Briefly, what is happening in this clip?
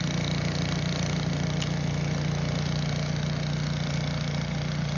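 A two-stage gas snow blower's engine running steadily as it clears snow.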